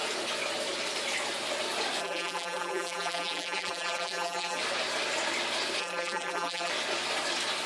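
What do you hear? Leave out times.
Aquarium water running steadily, an even rushing with a faint low hum beneath.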